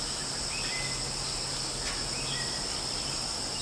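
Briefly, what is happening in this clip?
Outdoor ambience of insects droning steadily at a high pitch, with scattered short bird chirps and a low steady hum underneath.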